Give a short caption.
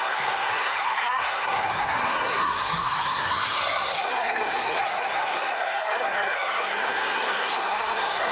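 A basketball being dribbled on a hardwood gym floor during game play. It sits under a steady background of indistinct voices echoing in the gym.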